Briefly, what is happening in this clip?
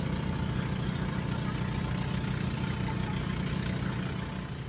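Engine of a motorized outrigger boat running steadily while under way.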